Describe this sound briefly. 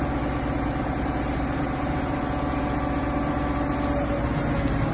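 Caterpillar 992G wheel loader's large diesel engine running steadily as the raised bucket is worked, with a steady whine over the engine note.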